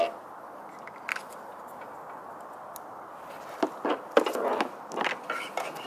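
Handling noise from a Jeep Wrangler's tail-light wiring harness being pulled out through the empty tail-light opening: scattered clicks, with a cluster of sharp clicks and scrapes of the plastic plug and body panel in the last two seconds, over a steady hiss. A brief pitched sound comes about a third of half a second in.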